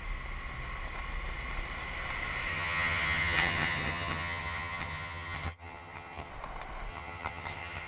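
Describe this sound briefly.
Steady rush of wind and tyre noise from a bicycle riding along a road, picked up by a handlebar- or helmet-mounted action camera.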